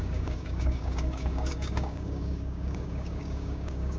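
A fishing boat's engine running steadily with a low hum, with several sharp knocks of a cleaver cutting fish on the deck between about half a second and two seconds in.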